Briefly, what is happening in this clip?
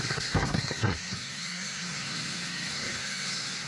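Steady hum and hiss of a running centrifugal pump and motor. Over it come metallic clinks and knocks as a steel strainer basket and its housing cover plate are handled.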